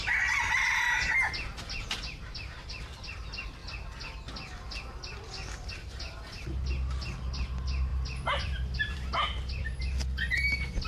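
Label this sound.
rooster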